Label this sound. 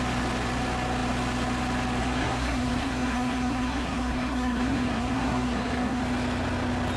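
diesel locomotive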